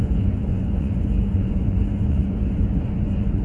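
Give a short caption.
Container ship under way: a steady low rumble from its engine and hull, with a constant droning hum.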